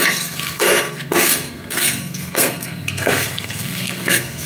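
A metal spoon clinking against a steel bowl as chopped almonds and cashews are tipped out onto a plate, with several sharp separate clinks.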